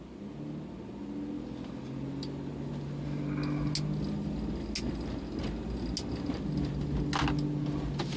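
Car engine and road noise heard inside the cabin: a low steady hum that grows louder as the car pulls away. Several sharp knocks and rattles come in the second half as the car rolls over the rails of a level crossing.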